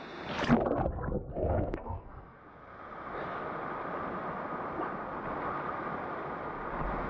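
Water splashing close to a handheld action camera as a swimmer moves in a pool. About three seconds in it gives way to a steady rushing noise of water moving over the camera.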